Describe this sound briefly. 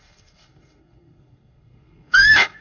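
Female muntjac (barking deer) calling.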